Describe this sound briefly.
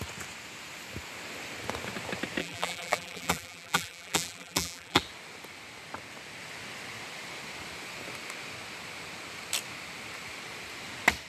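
A blade chopping and knocking on green wooden sticks.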